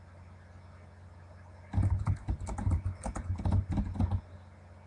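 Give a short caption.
Typing on a computer keyboard.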